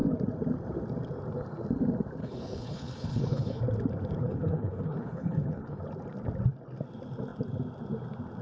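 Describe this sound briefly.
Underwater sound heard through a camera housing.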